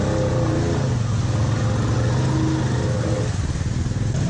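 ATV engine running steadily at low speed as the quad crawls along a muddy, flooded trail.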